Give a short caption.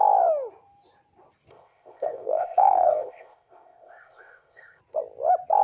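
Male spotted dove cooing its call to a rival male.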